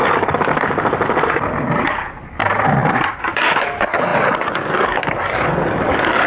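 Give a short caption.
Skateboard wheels rolling on pavement, with sharp tail pops, board clacks and landings.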